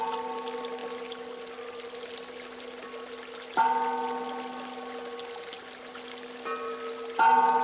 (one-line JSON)
{"title": "Utena, Lithuania - zen meditation bell", "date": "2016-05-13 08:00:00", "description": "zen meditation bell", "latitude": "55.51", "longitude": "25.63", "altitude": "118", "timezone": "Europe/Vilnius"}